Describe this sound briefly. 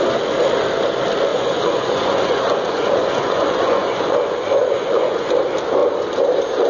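Model trains running past on a layout.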